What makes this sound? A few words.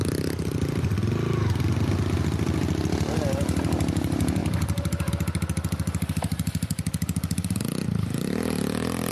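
off-road vehicle, motorcycle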